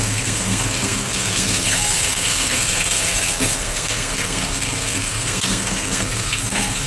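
Steady hiss of water, with a low hum under it and a few light clicks, one sharper click about five and a half seconds in.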